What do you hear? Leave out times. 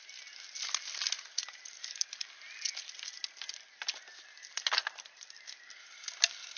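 Irregular crinkling and rustling: a string of short, sharp little clicks and scrapes at uneven intervals.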